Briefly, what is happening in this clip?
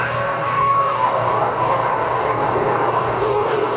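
Battery-powered toy steam locomotive running on its track, a continuous mechanical running and rattling noise.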